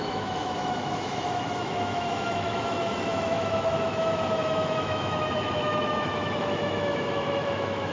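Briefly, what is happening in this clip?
E5 and E3 Shinkansen coupled train pulling in at low speed, its traction motors whining in several tones that slowly fall in pitch as it brakes, over a steady rolling rumble of the wheels.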